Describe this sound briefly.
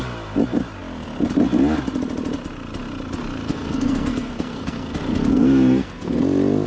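Dirt bike engine revving up and down again and again as it is ridden along a trail, the pitch climbing and falling with throttle and gear changes.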